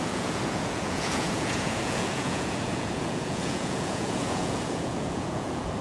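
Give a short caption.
Heavy surf: big waves breaking and washing up a stony beach in a continuous rushing noise.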